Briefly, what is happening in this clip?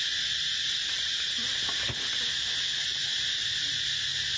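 Steady, high-pitched insect chorus droning without a break, with a few faint soft clicks.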